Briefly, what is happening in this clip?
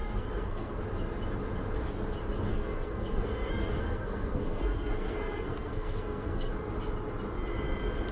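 Uijeongbu light-rail car, a rubber-tyred VAL 208, running between stations, heard from inside the cabin.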